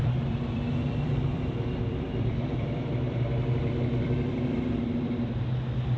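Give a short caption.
Engines of classic cars and hot rods running as they drive past at low speed, their pitch rising and falling.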